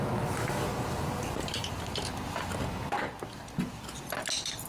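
Small metal hand picks clinking and rattling as they are handled, a handful of sharp clinks in the second half, over the low rumble of passing traffic that fades away in the first few seconds.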